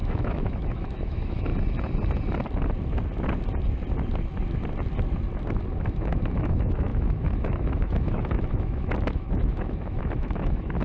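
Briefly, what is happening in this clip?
Heavy wind buffeting the microphone of a bicycle-mounted camera riding at speed, with road rumble and frequent small clicks and rattles.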